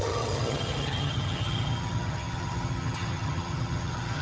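Steady low mechanical hum over a wash of background noise, from machinery running in a workshop.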